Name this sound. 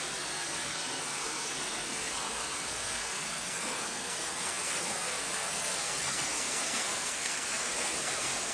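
water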